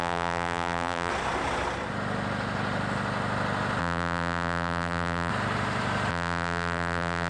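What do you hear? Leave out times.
Diesel engines of heavy race-transporter trucks pulling away and passing close, the engine note rising and dropping again and again as they work up through the gears.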